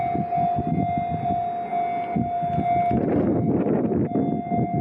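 Railway level-crossing warning bell ringing with a steady repeating tone, over an uneven low rumble that grows louder about three seconds in.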